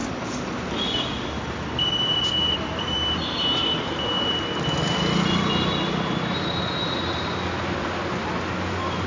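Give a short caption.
Busy road traffic running steadily.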